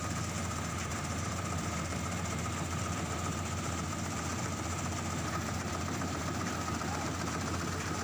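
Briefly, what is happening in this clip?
Diesel combine harvester running at work cutting wheat: a loud, steady engine drone with a constant high whine over it.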